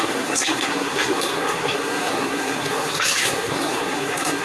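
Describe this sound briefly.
Water running and splashing over a wet Ragdoll kitten during a bath.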